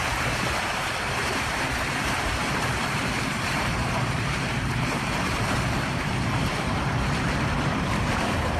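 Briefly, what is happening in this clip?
Steady wind blowing on the microphone, with waves washing against a rocky lake shore.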